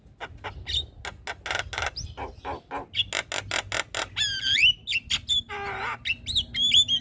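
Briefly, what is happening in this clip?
Javan myna singing: a quick run of short clicking notes.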